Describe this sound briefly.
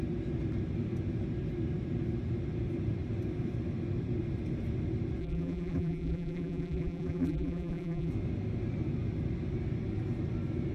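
Steady cabin roar of a Boeing 777-300ER descending toward landing, heard from a window seat: engine and airflow noise, an even low rumble that holds level throughout.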